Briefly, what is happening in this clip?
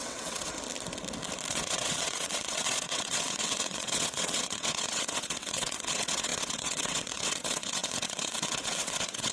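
Black Cat Hot Sauce ground fountain firework spraying sparks with a steady hiss and many small crackles.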